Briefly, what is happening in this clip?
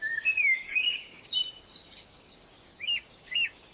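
Wild birds singing and calling.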